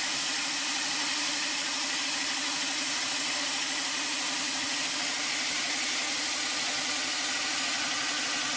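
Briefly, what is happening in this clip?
Wheeled log-cutting chainsaw rig with an electric motor, its long vertical bar cross-cutting down through a large log.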